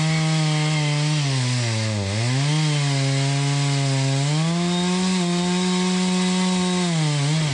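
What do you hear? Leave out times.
Stihl MS 660 two-stroke chainsaw at full throttle, cutting into a thick tree trunk.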